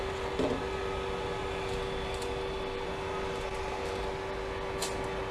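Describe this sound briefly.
Steady hum of a Creality CR-10S Pro 3D printer's cooling fans running while it is powered on, with a few light clicks as the filament is handled at the extruder.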